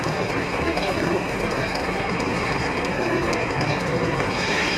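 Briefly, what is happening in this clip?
Mutton curry simmering and sizzling in an open pressure cooker on a gas flame, a steady bubbling hiss.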